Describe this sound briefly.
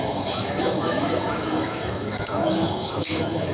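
Hand pruning shears snipping through thin acerola branches.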